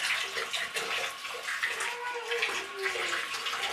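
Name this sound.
bathwater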